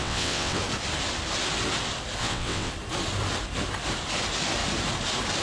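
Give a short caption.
Fabric of a large beanbag cushion rustling and scraping in irregular bursts as a dog paws, digs and turns around on it, the filling shifting under its weight.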